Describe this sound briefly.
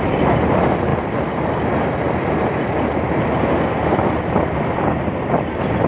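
Wind rushing over the microphone of a moving motorcycle, with the motorcycle's running noise underneath, steady through the ride.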